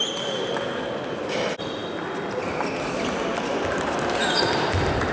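Celluloid-type table tennis balls clicking off bats and tables, many short high pings overlapping from the near rally and several other tables, echoing in a large sports hall with a low murmur of players' voices.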